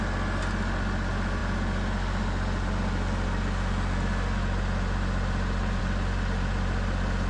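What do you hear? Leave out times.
Kubota L3301 tractor's three-cylinder diesel engine running steadily as the tractor moves in on its pallet forks.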